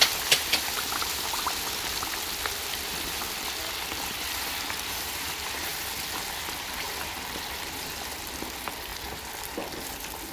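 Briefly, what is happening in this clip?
Hot oil sizzling and bubbling around a batter pancake frying in a flat pan.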